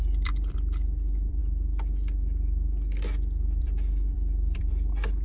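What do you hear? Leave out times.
Ketchup packets being squeezed out into a paper food tray: scattered short crinkles and clicks of packet and paper, over the steady low hum of a car idling.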